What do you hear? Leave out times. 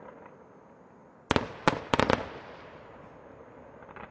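Aerial fireworks display.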